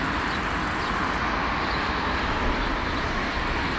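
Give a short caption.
Airbus A340-300 with four CFM56 jet engines taxiing, a steady jet roar and hiss over a deep rumble.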